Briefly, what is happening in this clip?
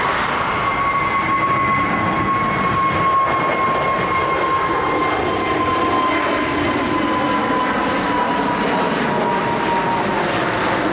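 Jet airliner's engines running loud and steady as the aircraft passes by, with whining tones that slowly fall in pitch.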